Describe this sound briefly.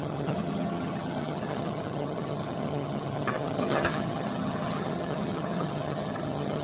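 Hitachi crawler excavator's diesel engine running steadily as it digs, with a few sharp knocks, the loudest late on.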